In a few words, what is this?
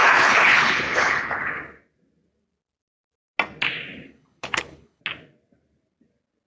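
snooker balls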